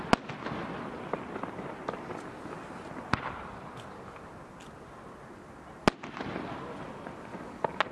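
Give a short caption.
Aerial fireworks shells bursting: about a dozen sharp bangs at uneven intervals, some in quick pairs and a cluster of several, with crackling and a steady wash of noise between them.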